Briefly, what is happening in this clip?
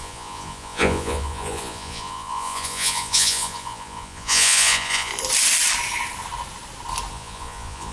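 Handheld rotary tool with a small bit running at high speed against the rusty steel of the scissors' pivot, a steady whine with a hiss over it, its pitch creeping slightly higher.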